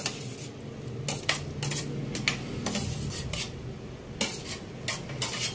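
Metal tray clinking and scraping against the rim of a large aluminium wok as chopped banana is slid off it into the coconut milk: an uneven run of short clinks and scrapes.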